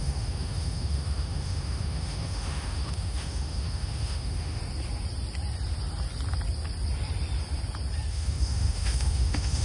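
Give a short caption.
Steady high-pitched insect drone over a constant low rumble, with a few faint clicks.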